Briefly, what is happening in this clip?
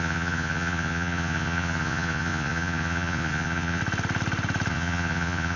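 Massey Ferguson garden tractor's engine running at a steady speed under load as it drives through snow, with a rattly chug and a steady high whine over it.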